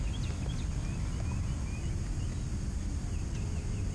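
Birds chirping in short, quick calls, a few each second, over a steady low rumble.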